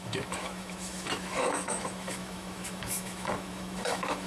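Scattered light clicks and taps of a small metal chainsaw carburetor and tools being handled on a workbench as a fuel line is pushed onto its fuel barb, over a steady low hum.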